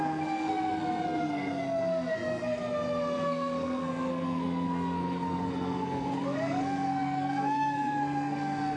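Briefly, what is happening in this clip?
Fire-engine siren of a 1999 Pierce Saber pumper, heard from inside the cab while responding.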